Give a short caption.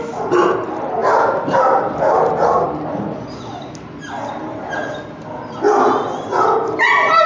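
Shelter dogs barking in bouts.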